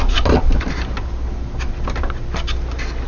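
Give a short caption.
Small handling noises: a few light clicks and rubbing as fingers work fuel tubing into place around a model plane's glow engine, over a low steady hum.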